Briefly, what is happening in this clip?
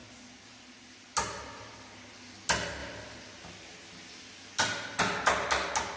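Hammer blows.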